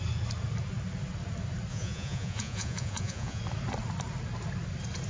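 Outdoor background: a steady low rumble, with a few sharp clicks about halfway through and faint high chirps.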